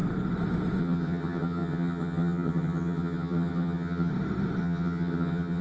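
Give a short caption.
Ultralight aircraft's piston engine and propeller running steadily on final approach, heard from inside the cockpit as a constant low drone.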